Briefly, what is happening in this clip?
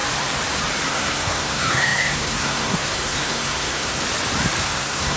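Row of river fountain jets spraying, their water falling back onto the river surface in a steady hiss.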